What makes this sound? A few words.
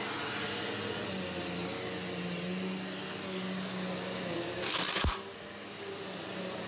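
vacuum cleaner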